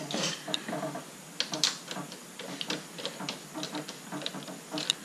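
Rapid, irregular light clicks and taps, several a second, each with a faint ring.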